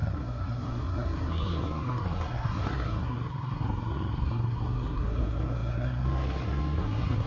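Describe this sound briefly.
Motorcycle engine working under load, pulling two riders up a steep hill road.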